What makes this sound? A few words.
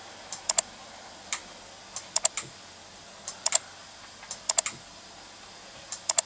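computer clicks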